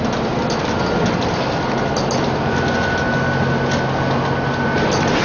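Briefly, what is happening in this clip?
Inside a double-decker bus on the move: steady diesel engine drone and road noise.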